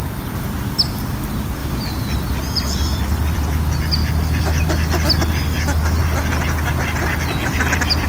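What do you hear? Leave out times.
Mallard ducks quacking, over a steady low rumble of distant traffic, with short high chirps of small birds.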